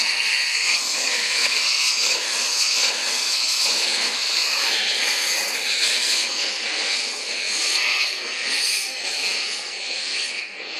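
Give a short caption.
Steam locomotive venting steam.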